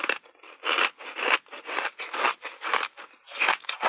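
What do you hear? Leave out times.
A person biting and chewing hard block ice: a dense run of sharp, rapid crunches.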